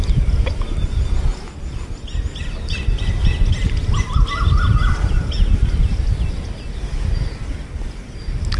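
Gusting low rumble of wind on the microphone, with birds calling over it: a run of quick repeated chirps in the middle and a short rising trill.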